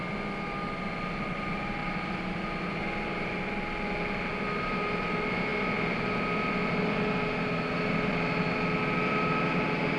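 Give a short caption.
Laboratory super-speed tire test wheel spinning an ordinary car tire against its drum, a steady mechanical whine that slowly rises in pitch and grows louder as the machine speeds up.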